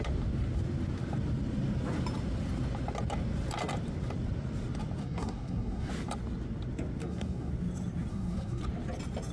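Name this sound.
engine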